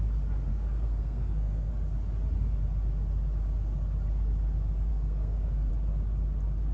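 Steady rumble of a moving double-decker tour bus heard from its upper deck, with heavy, even wind noise on the microphone.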